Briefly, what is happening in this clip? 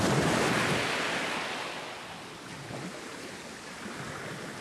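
Sea waves washing onto the shore.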